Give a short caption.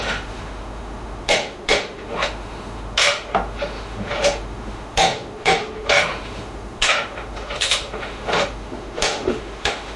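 Sharp metallic clicks and clanks from a ratchet wrench on a Lister LR1 diesel's cylinder-head nuts.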